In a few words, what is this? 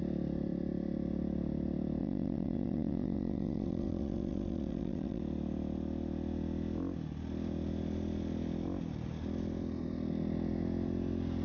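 motorcycle engine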